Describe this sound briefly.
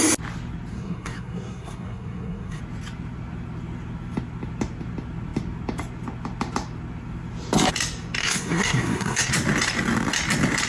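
Electric stand mixer with a wire whisk attachment running fast, beating the liquid ingredients for a carrot cake in a stainless steel bowl.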